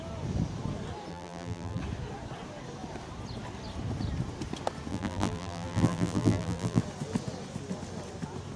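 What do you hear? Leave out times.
Haflinger stallion cantering on grass turf, its hoofbeats dull and uneven.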